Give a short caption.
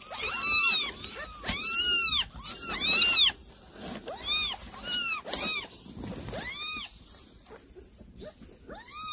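Domestic cats meowing again and again: many short, high calls, each rising and falling in pitch, coming thick and fast.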